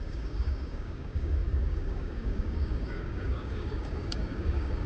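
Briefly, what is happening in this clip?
Outdoor street ambience.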